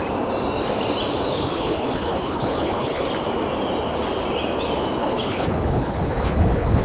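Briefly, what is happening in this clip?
Woodland ambience: a steady low background noise.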